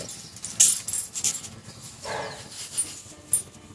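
Small Chihuahua-type dog being rubbed on the belly while lying on its back: scattered scratchy rustles and small clicks from hands on fur, and one short dog vocalization about two seconds in.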